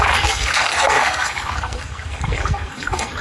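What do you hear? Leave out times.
River water splashing and sloshing around a person wading waist-deep and working his arms through the water.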